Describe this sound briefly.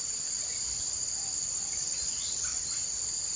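Steady, high-pitched chorus of insects such as crickets, droning without a break.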